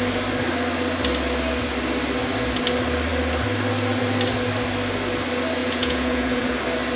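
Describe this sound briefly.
3D printer at work: a steady hum under a low motor whir that shifts pitch in steps as the moves change.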